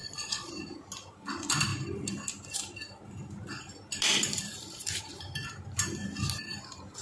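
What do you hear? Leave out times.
Light metallic clicks and scrapes from pliers twisting steel wire onto the coiled heating-element wire.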